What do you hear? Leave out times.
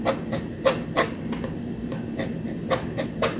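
Pencil scratching short strokes on drawing paper, sketching in dog fur. Each stroke is a quick scratch.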